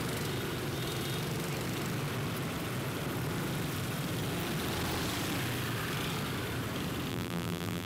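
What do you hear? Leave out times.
Honda Win motorcycle's small single-cylinder four-stroke engine running steadily while riding in traffic, with wind noise on the microphone.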